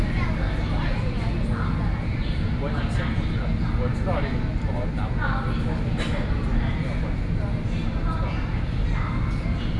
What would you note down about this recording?
from Youdian Xincun station to Wujiaochangstation, Binaural recording, Zoom H6+ Soundman OKM II